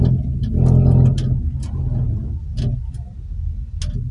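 Ropeway cable car cabin in motion: a steady low rumble with irregular clicks and rattles from the cabin.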